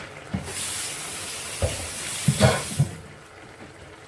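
Kitchen tap turned on and running into a sink while hands are washed, as an even hiss for about two and a half seconds that then cuts off, with a few knocks near the end.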